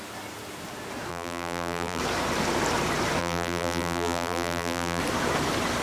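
Narrowboat under way: its engine running under a steady rush of water, growing louder about one and a half seconds in.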